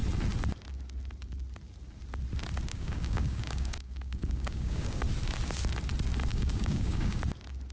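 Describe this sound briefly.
Low, droning ambient soundtrack under a title card.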